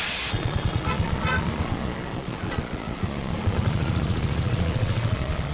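Motorcycle engine running with an even, pulsing throb while riding, with a couple of short vehicle-horn toots a little over a second in. A steady rain hiss cuts off about half a second in.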